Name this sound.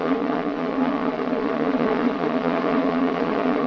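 music drone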